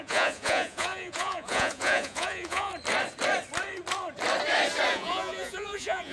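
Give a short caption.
A crowd of protesters loudly chanting slogans in unison, in a steady rhythm.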